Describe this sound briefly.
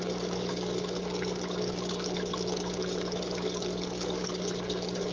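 Aquarium filter running: a steady trickle of falling water over a low, even electrical hum.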